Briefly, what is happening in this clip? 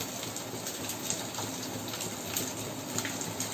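Pieces of milk cake sizzling steadily in hot oil in a frying pan, with frequent sharp crackles and spatters and a few clicks of a wooden spatula against the pan.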